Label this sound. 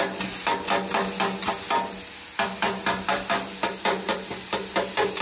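spatula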